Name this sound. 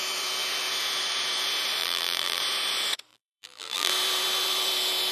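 power drill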